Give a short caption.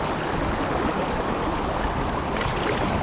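Fast-flowing river water rushing past, a steady wash.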